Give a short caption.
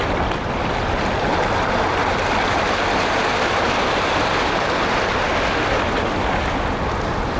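Wind blowing on the microphone over open water, a steady rushing noise.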